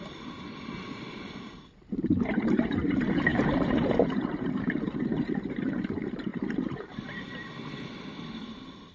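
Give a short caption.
Scuba diver breathing underwater through a regulator. There are long bursts of exhaled bubbles, three of them, separated by quieter pauses between breaths.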